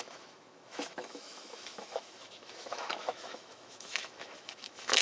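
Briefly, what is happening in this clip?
Nylon backpack gear being handled by hand: fabric rustling and small clicks of straps and buckles.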